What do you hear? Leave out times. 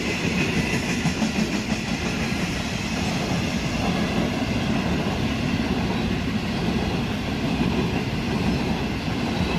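Grain train led by a GrainCorp 48 class diesel locomotive passing close by, its long rake of hopper wagons rolling past with a steady sound of wheels on rails.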